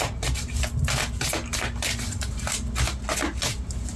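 A deck of oracle cards shuffled by hand, the cards sliding and slapping against one another in a run of soft, irregular clicks, several a second.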